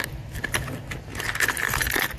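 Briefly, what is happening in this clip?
Metal lures (bladed jigs and spinnerbaits) clinking and rattling against each other and the plastic walls of a clear compartment tackle box as they are picked through.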